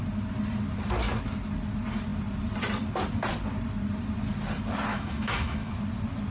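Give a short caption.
A few sharp knocks and clacks of hard objects being handled on a desk.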